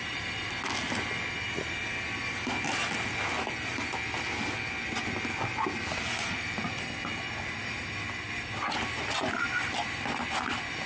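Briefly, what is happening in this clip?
A small dog chewing and smacking on food fed from a plastic fork, with the fork clicking and scraping on a foam plate.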